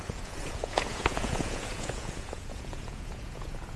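Near quiet, with a few faint, soft clicks and knocks about a second in over a low, even background hush.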